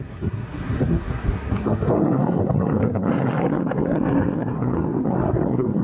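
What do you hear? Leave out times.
Gusty wind buffeting the camera microphone, a loud, uneven rumbling rush that rises and dips from moment to moment.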